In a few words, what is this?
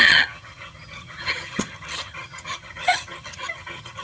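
woman crying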